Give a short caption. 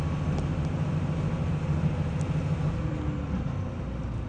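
Interior sound of a KiHa 75 diesel multiple unit running on the line: diesel engine drone and steady wheel-on-rail rumble.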